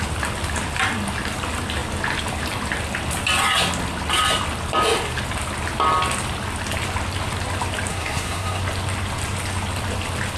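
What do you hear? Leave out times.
Thick red chilli sauce with chicken simmering and sizzling in an aluminium wok, with a steady low hum underneath. A spatula knocks and scrapes against the wok now and then.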